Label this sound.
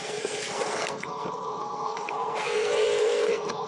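RC truck motor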